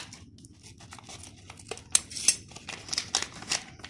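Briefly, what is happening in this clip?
Clear plastic parts packet crinkling as it is handled and cut open with scissors: a run of short, irregular crackles.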